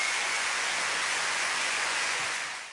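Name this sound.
static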